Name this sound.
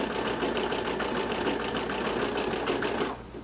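sewing machine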